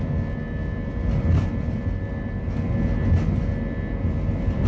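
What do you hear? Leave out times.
Airliner jet engines at takeoff power, heard from inside the cabin during the takeoff roll: a loud, steady rushing noise with a deep rumble and several steady whining tones.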